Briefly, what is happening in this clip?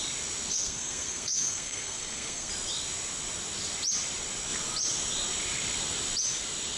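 Forest ambience: a steady high insect drone.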